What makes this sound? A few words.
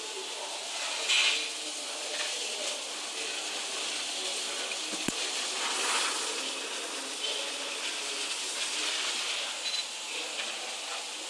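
gas jet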